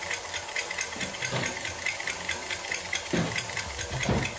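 KitchenAid tilt-head stand mixer running on low with its wire whisk beating boiled potatoes in a steel bowl: a steady motor hum with a rapid regular ticking. A few louder dull thumps come through, the loudest near the end.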